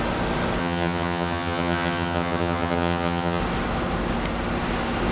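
Amada HFE 1303 CNC press brake running with a steady machine hum and a constant low tone while a small sheet-metal part is bent. A single sharp metallic clink comes near the end.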